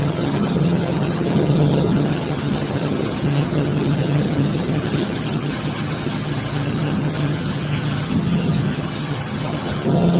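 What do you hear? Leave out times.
Thunder rumbling almost without pause over heavy rain.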